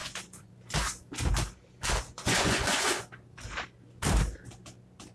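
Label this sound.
person moving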